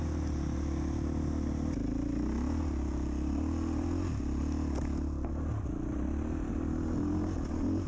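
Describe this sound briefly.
KTM enduro motorcycle engine heard from on board, running at low to middling revs with the throttle opening and closing as the bike picks its way along a rocky trail.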